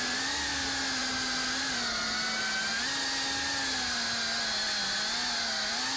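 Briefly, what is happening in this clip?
FPV racing quadcopter's motors and propellers heard through its onboard camera: a loud buzzing whine that rises and falls with the throttle.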